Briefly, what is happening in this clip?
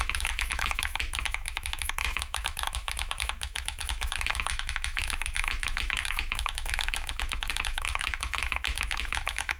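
Typing on a GMK67 mechanical keyboard with stock HMX x Akko Mirror linear switches, a PC plate, tape mod, case foam and Cherry-profile PBT keycaps.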